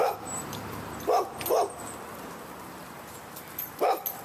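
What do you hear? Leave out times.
A dog barking: six short single barks.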